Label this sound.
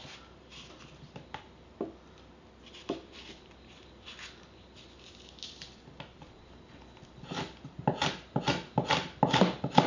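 knife chopping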